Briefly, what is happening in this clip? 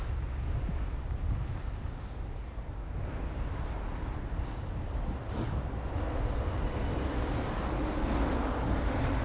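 Wind buffeting the microphone with a heavy, steady low rumble, over traffic driving on a snow-covered road.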